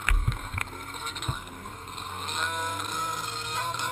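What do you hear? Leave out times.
Snowmobile engine running at varying throttle, its pitch rising and falling again and again, with many short knocks and thumps as the sled jolts over the snow.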